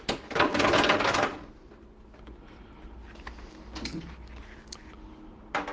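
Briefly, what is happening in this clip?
The layers of a flatscreen TV, its LCD panel and thin plastic diffuser and reflector sheets, being lifted and flexed by hand. It makes irregular clacks and knocks.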